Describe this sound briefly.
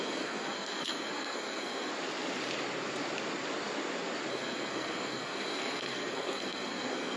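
Steady rush of shallow river water flowing over rocks.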